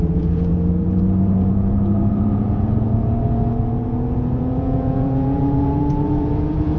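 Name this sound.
car engine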